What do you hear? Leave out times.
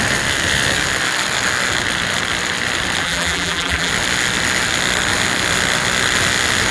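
Hangar 9 Alpha 60 model airplane's engine and propeller running, picked up by an onboard camera along with wind rush.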